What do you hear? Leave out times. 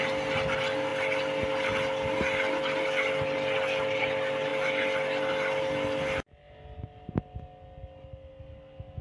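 Pressure washer running with a steady motor hum under the hiss of its water jet spraying.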